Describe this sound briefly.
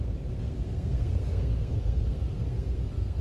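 Automatic car wash machinery heard muffled from inside the car: a steady, loud low rumble.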